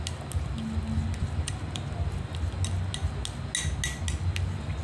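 A metal spoon mashing avocado in a ceramic bowl. The spoon clinks against the bowl's side in irregular ringing taps, at times several a second, with the sharpest strikes about two thirds of the way through and just before the end.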